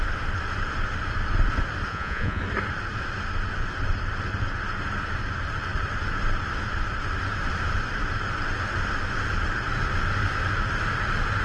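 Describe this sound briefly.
Steady wind rush and low road rumble on the microphone of a camera moving along a road, with no change in pace.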